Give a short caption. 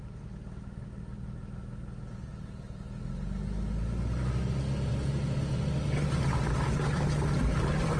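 Toyota 4Runner's engine under load while crawling over rocks, revving up and easing off in swells.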